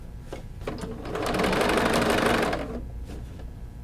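Sewing machine top stitching the binding on a quilted panel: a burst of fast stitching starts about a second in and runs for about two seconds, with a low hum and a few separate light ticks around it.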